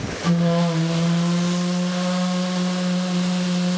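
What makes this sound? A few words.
steam whistle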